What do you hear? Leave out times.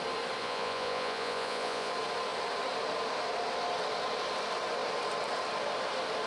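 Electric commuter train moving slowly along the tracks, a steady running hum with several constant electrical whine tones.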